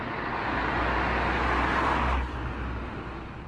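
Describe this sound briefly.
Toyota GR Yaris on its stock resonated exhaust with the standard particulate filter, its turbocharged three-cylinder engine pulling hard past and away in several passes. The engine note swells and rises through the gears.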